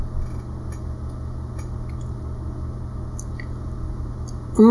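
Low steady background hum with a few faint clicks, then near the end a person's held, level-pitched hum ('mmm'), a thinking sound.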